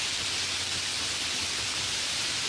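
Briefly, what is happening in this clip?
Steady rain falling, an even hiss throughout.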